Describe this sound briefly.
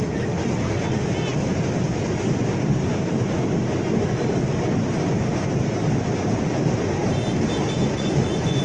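Street procession din.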